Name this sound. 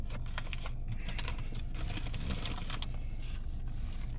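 paper bag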